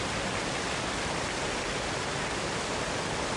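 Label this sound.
waterfall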